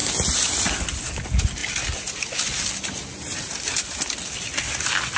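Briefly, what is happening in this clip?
Dry grass and reed stalks crackling and rustling, with many small clicks and scrapes, as a dog carries a long stick through them.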